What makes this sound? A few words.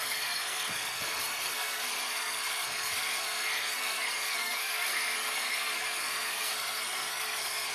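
angle grinder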